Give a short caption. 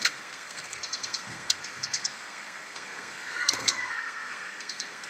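Young white-rumped shamas moving about in their cage.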